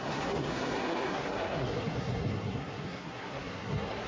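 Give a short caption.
Small sea waves breaking and washing up over a shingle beach, with wind buffeting the microphone.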